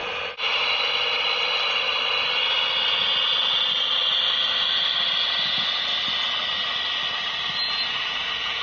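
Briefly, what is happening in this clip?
Radio-controlled scale model machines (an O&K L55 wheel loader and a Schlüter 1250 tractor) running in snow: a steady, thin mechanical engine-like drone with little bass.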